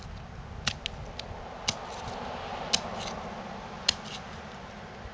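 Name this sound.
car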